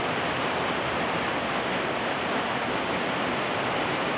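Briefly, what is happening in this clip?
Heavy rain pouring steadily, a dense even hiss that does not let up.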